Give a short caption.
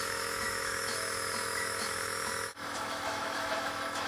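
Compressor nebulizer running: a steady electric buzz from its small air-compressor motor.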